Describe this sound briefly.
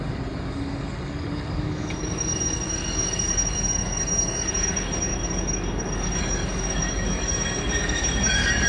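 DB class 628 diesel multiple unit rolling slowly into the platform.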